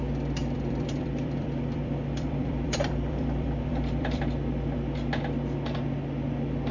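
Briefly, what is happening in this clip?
A kitchen appliance motor hums steadily and low throughout. Over it come scattered soft clicks and rustles as raw bacon strips are peeled apart and laid down on a tray.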